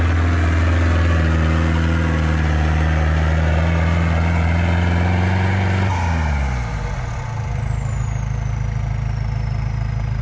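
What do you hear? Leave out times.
A 4x4 off-road vehicle's engine running steadily under load on a steep climb.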